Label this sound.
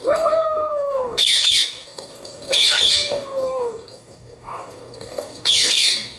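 parrot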